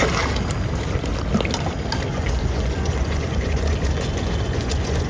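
Thick chicken masala gravy simmering in a pot: a steady bubbling hiss with a few sharp pops.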